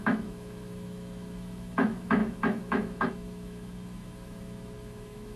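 Claw hammer driving a nail into wooden trim on a log-cabin wall: a couple of quick strikes at the start, then a run of five sharp strikes about a third of a second apart, roughly one and a half seconds in.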